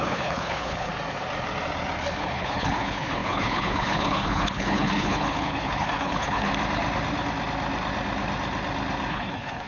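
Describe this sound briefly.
Caterpillar 3176 inline-six turbo diesel of a 1989 Peterbilt 379 dump truck running, its note shifting several times.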